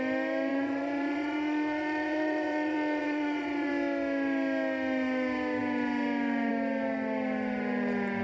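Air-raid siren sounding the warning to take cover. It gives one long wail that rises slowly in pitch and then sinks, reaching its lowest point near the end.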